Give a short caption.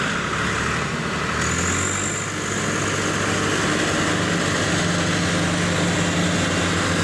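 Diesel engines of a Kubota MU5501 and a Swaraj 744 tractor running hard in a tug-of-war pull.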